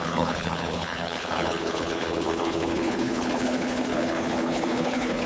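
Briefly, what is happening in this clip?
Helicopter taking off: rotor and engine running loud and steady as it lifts off and climbs overhead.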